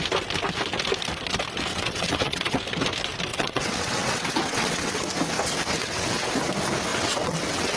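Heavy hailstorm: a dense, loud clatter of hailstones and rain pelting the ground, parked cars and other surfaces. The sound changes abruptly a little over three seconds in and then carries on just as dense.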